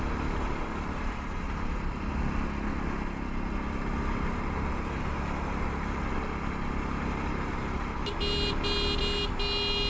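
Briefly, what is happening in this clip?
Hero Splendor motorcycle's single-cylinder four-stroke engine running under way, with a steady rumble of wind and road noise on the microphone.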